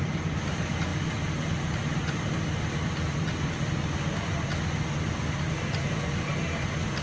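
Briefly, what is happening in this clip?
Rotogravure printing machine running steadily as film is fed through its rollers: a continuous low machine hum with hiss over it, and a few faint ticks now and then.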